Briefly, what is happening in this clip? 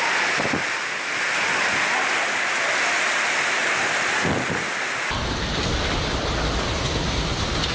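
Heavy rainstorm with wind buffeting the microphone.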